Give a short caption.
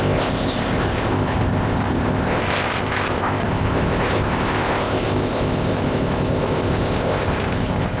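Heavy wind buffeting on the microphone of a kart-mounted camera at speed, with the racing kart's engine running underneath, steady throughout.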